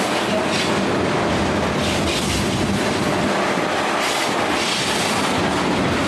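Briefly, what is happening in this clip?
Freight cars rolling past on a curve: a steady rumble of steel wheels on the rails with scattered clicks and clatter, and thin wheel squeal at times.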